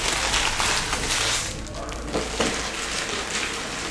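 Crinkling and rustling of foil trading-card pack wrappers being handled, loudest for the first second and a half, then quieter with scattered small crackles.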